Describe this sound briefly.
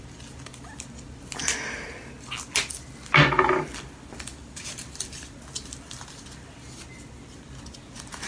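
Scattered clicks, snips and rustles of hands working tape onto a cardboard piece on a baseball.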